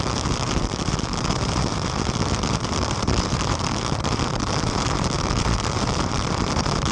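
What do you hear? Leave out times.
Steady rush of wind and tyre noise from a camera mounted on a road bike riding at speed in a pack of cyclists.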